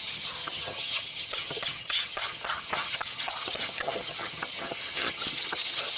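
Steady high-pitched chirring of field crickets. Between about one and a half and three and a half seconds in comes a quick run of about ten sharp clicks or taps, roughly three a second.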